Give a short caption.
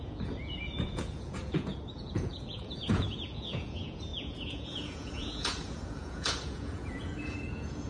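Small birds chirping in the surrounding trees in short, quick downward-sliding calls over a faint steady low hum. A few sharp knocks sound at uneven intervals.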